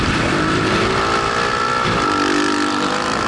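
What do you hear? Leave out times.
Onboard sound of a KTM 690 SMC's single-cylinder engine under way, the revs rising and falling repeatedly as the rider accelerates, shifts and rolls off for bends, over a steady rush of wind noise.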